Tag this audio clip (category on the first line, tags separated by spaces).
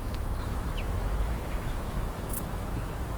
Soundscapes > Nature
birds dogs europe field-recording nature rural slovakia